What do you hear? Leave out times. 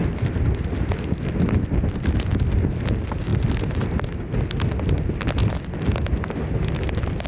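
Strong blizzard wind buffeting the microphone: a continuous low rumble with many small irregular crackles and pops.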